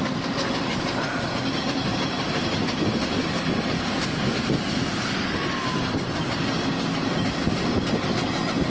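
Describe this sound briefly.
Steam traction engines running as they haul a heavy load along a road, with cars passing close by.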